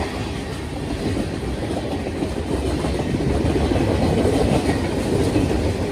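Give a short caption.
Union Pacific manifest freight train's cars rolling past close by.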